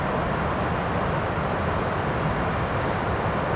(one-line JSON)
{"title": "Lithuania, Sudeikiai, reed in wind", "date": "2011-04-16 16:30:00", "description": "wind gusts in reed, just before the spring rain", "latitude": "55.60", "longitude": "25.70", "altitude": "136", "timezone": "Europe/Vilnius"}